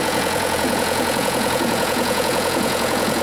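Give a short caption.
Orange vintage farm tractor's engine running steadily at low revs as it tows a loaded trailer past at walking pace.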